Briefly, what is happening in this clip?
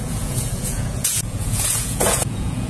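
Unpacking and handling noises: several short rustling, scraping bursts from plastic packaging and a folding pruning saw.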